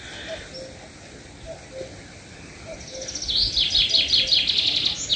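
A songbird sings one rapid phrase of high notes, starting about three and a half seconds in and lasting about two seconds, ending in a quick falling note. Faint, short, low notes from another distant bird repeat throughout.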